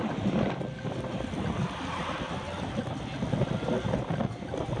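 Wind rumbling and buffeting on the microphone of an action camera riding on a moving road bike, a loud, uneven rush.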